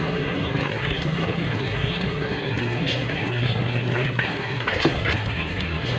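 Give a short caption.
Water trickling steadily in a koi pond, over a steady low hum.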